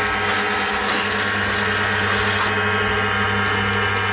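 Electric potter's wheel motor running with a steady hum as the wheel turns a clay bowl being shaped at its base.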